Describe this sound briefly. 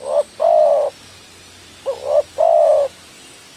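Spotted dove cooing: repeated phrases of two or three short notes.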